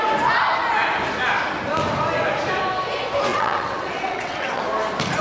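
Players and spectators calling out in a large indoor soccer arena, with several sharp thuds of the soccer ball being struck scattered through the shouting.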